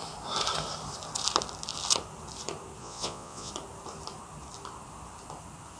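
Footsteps crunching on gravelly ground at a walking pace, loudest early on and growing fainter as the walker moves away.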